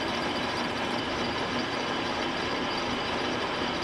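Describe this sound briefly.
Metal lathe running under power, single-point cutting a 3/8-24 thread: a steady mechanical running noise from the spindle and gear train.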